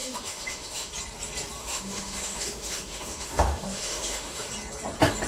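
Kitchen sounds from out of frame: a steady hiss, with two sharp clatters, one about halfway through and one near the end.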